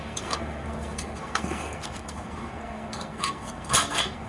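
Light metallic clicks and clinks as a sheet-metal ash pan holder bracket is handled and lined up on a kettle grill's bowl, with a few louder clinks near the end.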